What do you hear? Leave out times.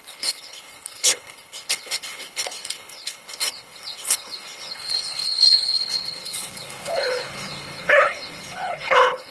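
Spiced rice-flour cakes deep-frying in oil in an iron karahi, a steady sizzle.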